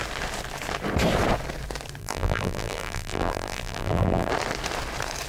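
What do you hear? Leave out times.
Gloved hands crushing and crumbling hard blocks of glitter-covered gym chalk into powder: a series of crunches.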